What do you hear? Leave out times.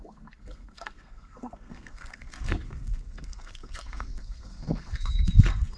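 Kayak paddling on calm water: a double-bladed paddle dipping in.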